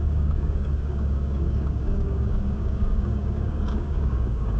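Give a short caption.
Steady low rumble of engine and road noise inside the cabin of a Renault Mégane RS driving at town speed.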